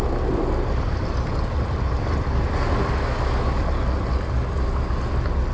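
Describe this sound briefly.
Steady low rumble of a boat under way at sea, its engine running, with wind buffeting the microphone.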